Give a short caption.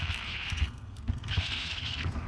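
Climbing movement on granite.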